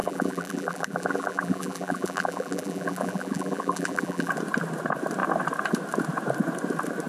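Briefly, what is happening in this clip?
Underwater crackle of small rocks rolling and knocking across the sea floor, moved by the current and tide: a steady patter of many tiny clicks and ticks.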